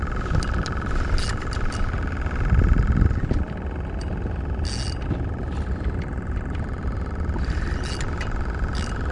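Spinning reel being cranked against a hooked fish: a steady mechanical whir with a few sharp clicks, over wind rumble on the microphone.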